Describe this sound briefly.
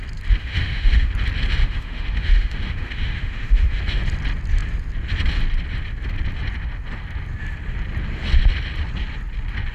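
Wind buffeting the microphone in uneven gusts, with a rough crunching hiss from boots on loose scree and snow during a descent that surges and fades irregularly.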